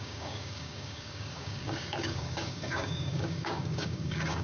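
Spatula stirring spice powders into frying onion-tomato masala in a kadai: a run of scrapes and knocks against the pan begins about two seconds in, over a faint sizzle.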